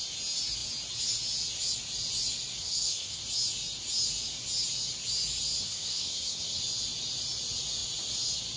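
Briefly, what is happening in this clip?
Cicadas singing in a steady, high-pitched, densely pulsing chorus.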